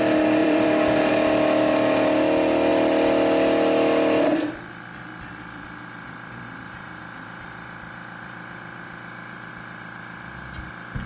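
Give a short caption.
Small portable air compressors running for comparison: a quiet oil-free Eagle EA-2000 Silent Series compressor gives a low, steady hum.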